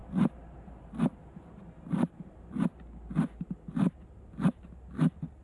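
Knife chopping vegetables on a cutting board: a steady run of sharp knocks, about eight of them, roughly one every two-thirds of a second.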